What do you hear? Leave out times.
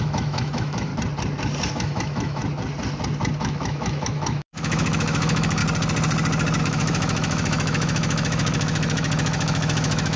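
Fishing boat's engine running steadily with a fast, even beat.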